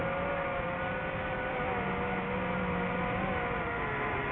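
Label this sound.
drone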